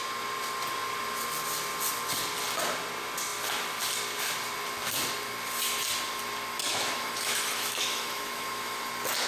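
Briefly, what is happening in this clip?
Knife cutting and scraping through a whole albacore tuna on a cutting table.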